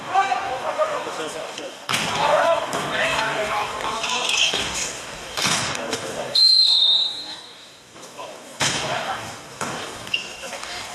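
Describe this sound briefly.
Volleyball play in a large, echoing sports hall: the ball smacks off hands and arms several times and players shout calls.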